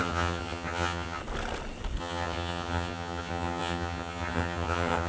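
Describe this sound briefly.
Mountain bike ridden over a rough trail: continuous tyre rumble and rattling of the bike.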